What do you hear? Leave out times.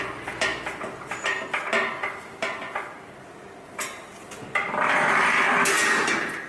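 Screwdriver and bolt clinking and knocking against the thin steel drum of a cement mixer as a blade bolt is tightened from outside, with the nut held inside.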